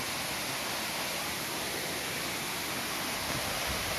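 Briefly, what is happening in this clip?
Waterfall: a steady rush of falling water, slowly getting louder.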